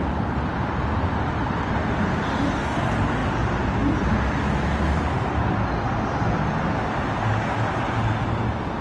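Steady outdoor road-traffic rumble with no distinct events.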